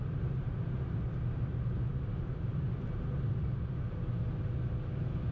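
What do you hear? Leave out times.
Fiat Panda driving at motorway speed, heard from inside the cabin: a steady low drone of engine and road noise.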